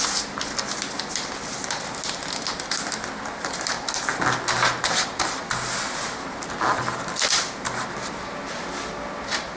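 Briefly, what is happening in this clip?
Scissors snipping through brown pattern paper in runs of short cuts, cutting a bodice pattern apart along its slash lines, with the paper crinkling and rustling as it is cut and moved.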